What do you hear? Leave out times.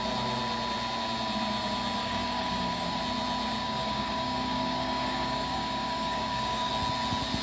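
CNC engraving machine's spindle motor running steadily with a high whine, its cutter engraving a wooden board, under a lower tone that shifts in pitch.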